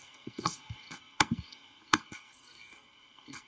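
Computer keyboard keys and mouse clicking as a word is typed: about six separate sharp clicks spread unevenly over the few seconds, on a faint background hiss.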